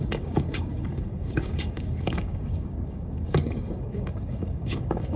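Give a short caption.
Tennis ball bounced a few times on a hard court.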